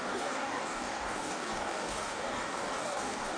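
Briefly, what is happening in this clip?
Rain falling fast on wet pavement.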